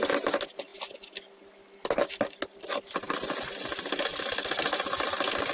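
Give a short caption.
Knife clicking and scraping as it trims cured epoxy resin off a clock's edge.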